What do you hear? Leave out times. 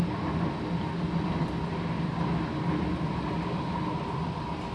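Interior running noise of a Kawasaki Heavy Industries C751B electric metro train travelling at speed: a steady low rumble of wheels on rail.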